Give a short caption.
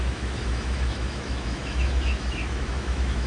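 Small birds chirping.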